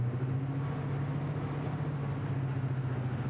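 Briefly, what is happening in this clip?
Twin Napier Deltic engines of a Class 55 Deltic diesel locomotive working hard as it pulls out of the station.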